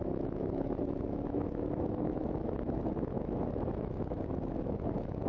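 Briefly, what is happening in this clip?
A vehicle engine running under steady wind rush.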